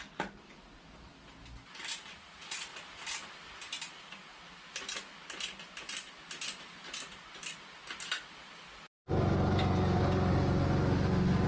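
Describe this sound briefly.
Metal hand tools clicking and clinking against bicycle and motor-kit parts in irregular taps.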